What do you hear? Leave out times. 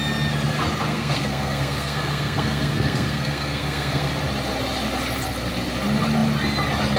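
Caterpillar 320C hydraulic excavator's diesel engine running steadily under work.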